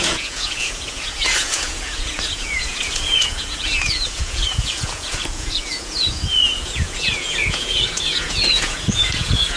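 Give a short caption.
Small birds chirping: many short, high calls scattered throughout.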